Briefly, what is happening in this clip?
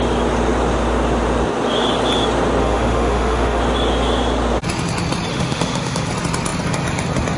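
Steady drone of a fire engine's diesel engine running, a low hum with a steady mid tone.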